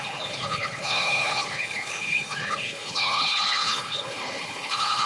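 Large flock of sheep bleating, many voices overlapping, with louder rounds of calls about a second, three seconds and five seconds in.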